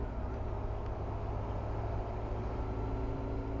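Motorcycle cruising at freeway speed: a steady, unbroken mix of engine, wind and road noise, heavy in the low end.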